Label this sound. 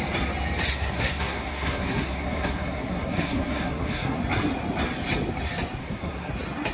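diesel train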